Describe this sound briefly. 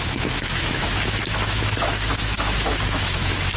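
Rain falling on a wet, leaf-strewn asphalt road: a steady hiss with many separate drops ticking close by, a few of them louder than the rest.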